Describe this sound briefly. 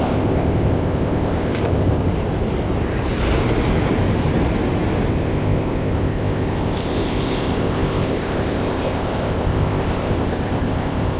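Ocean surf washing against the rocks of a jetty, with wind buffeting the microphone.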